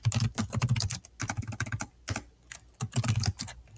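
Typing on a Chromebook keyboard: an irregular run of sharp key clicks.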